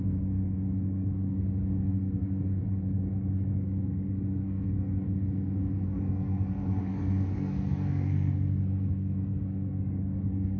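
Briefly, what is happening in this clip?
A car cruising at steady speed on a highway: a constant engine hum with road noise.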